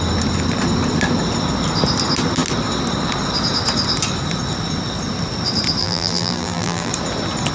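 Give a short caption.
Charcoal and wood fire crackling, with scattered sharp pops.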